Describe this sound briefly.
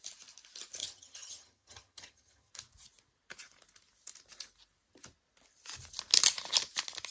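Foil trading-card booster pack being torn open and crinkled.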